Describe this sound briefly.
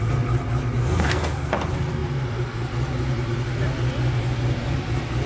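Hennessey Venom F5's twin-turbo V8 idling with a steady low rumble.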